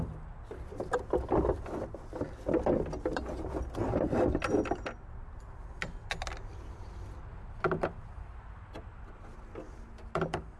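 Metal lawn mower parts knocking and clanking as the transmission and pulley assembly is handled and taken apart: a quick run of knocks and clicks in the first half, then a few single knocks.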